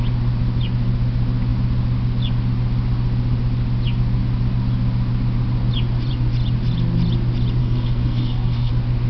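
Small birds chirping: scattered short, high, falling chirps, then a quick run of many chirps about six seconds in, over a steady low hum.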